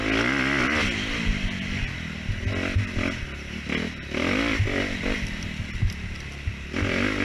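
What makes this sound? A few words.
dirt bike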